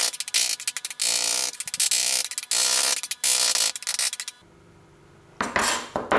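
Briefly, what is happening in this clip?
Knife chopping anchovies on a plastic cutting board: fast, repeated chops.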